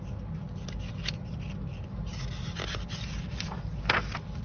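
Paper page of a paperback picture book being turned by hand: faint rustling and rubbing of paper, with a slightly louder crackle about four seconds in.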